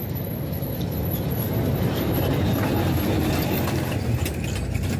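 A road vehicle passing close by: a rushing engine-and-tyre noise that swells to its loudest a little past the middle and then fades away.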